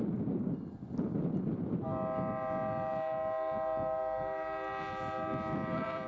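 Train horn sounding one steady chord-like blast of about four seconds, starting about one and a half seconds in, over the continuous rumble of a train.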